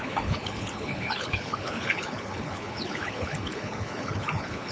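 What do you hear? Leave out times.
Shallow river water splashing and trickling around wading legs and a dripping cast net, with short bird chirps scattered throughout.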